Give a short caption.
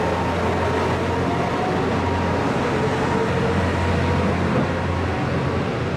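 Kiha 125 diesel railcar pulling away from the platform, its engine running under load with a steady low hum.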